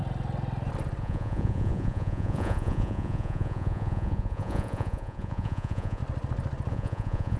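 Motorcycle engine running steadily under way, with two brief rattles, about three and five seconds in.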